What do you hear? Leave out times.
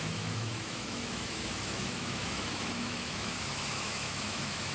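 Heavy rain pouring down steadily in a continuous hiss, with cars and a motorbike passing on the wet road.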